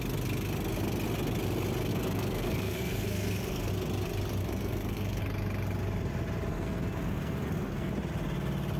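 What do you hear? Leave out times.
Motor engine running steadily at a constant speed.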